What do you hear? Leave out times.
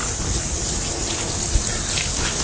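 Recumbent trike tyres hissing through water on a wet concrete path, a steady spray of water noise.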